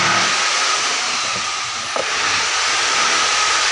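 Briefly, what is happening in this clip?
Machinery running with a steady noisy drone and a held high whine.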